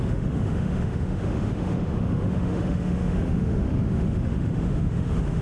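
Suzuki GSX-S1000's inline-four engine on its stock exhaust, running at a steady cruising speed, a low even engine note mostly buried under loud wind rushing over the microphone.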